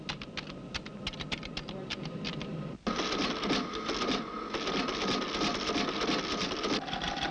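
Keys struck on the keyboard of a punched-tape program-preparation machine: a few separate clacks. Then, from about three seconds in, the machine runs with a rapid, continuous mechanical clatter and a steady whine as it prints and punches the program tape. The whine drops to a lower pitch about seven seconds in.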